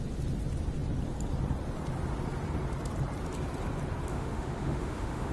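Steady storm ambience: a deep rumble with a hiss over it, and faint scattered crackles from a log fire.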